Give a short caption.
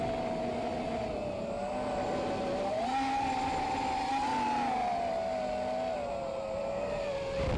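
Racing quadcopter's electric motors and propellers whining, the pitch rising and falling as the throttle changes, with a rush of air, heard from the drone's own camera.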